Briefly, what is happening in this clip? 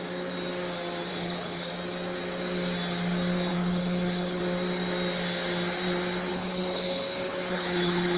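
Simplicity 5000-series upright vacuum cleaner running, its motor humming at a steady pitch under the rush of air.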